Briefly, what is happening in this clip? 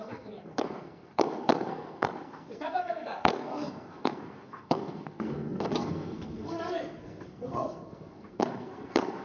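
A padel rally.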